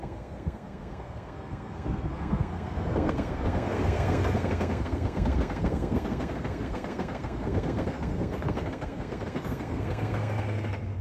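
Diesel High Speed Train passing at speed: a steady low engine drone from the Class 43 power cars over the rush of wheels on the rails. It swells about three seconds in as the leading power car passes, then the drone comes up again near the end as the rear power car goes by.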